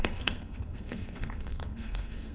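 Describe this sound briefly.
Foundation packaging being handled and worked open by hand: irregular crinkling and rustling with many small clicks.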